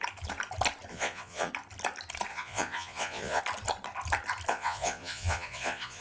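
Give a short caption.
Pit bull lapping liquid from a glass bowl: rapid, continuous wet laps of the tongue, recorded close up.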